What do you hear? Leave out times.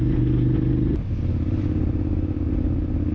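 KTM 990 Adventure's V-twin engine running steadily at low, even revs while the motorcycle rides along.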